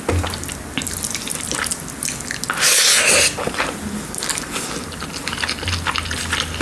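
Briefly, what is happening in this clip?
Close-miked chewing and mouth sounds of someone eating rice and peas by hand, with many small wet clicks and three louder crunchy bursts spread through. Fingers gather food on a steel plate between bites.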